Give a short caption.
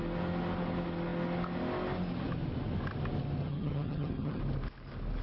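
Mazda2 (Demio) four-cylinder engine heard from inside the cabin on track, its note rising under acceleration and dropping sharply at gear changes.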